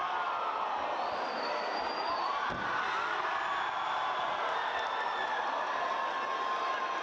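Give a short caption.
Fight crowd cheering and shouting steadily and loudly, many voices at once.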